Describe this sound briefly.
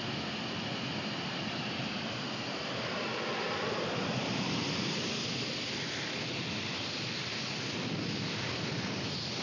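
The Rolls-Royce aircraft jet engine of a jet-powered show truck running at full power on a demonstration run.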